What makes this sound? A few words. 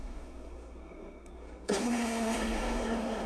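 coffee maker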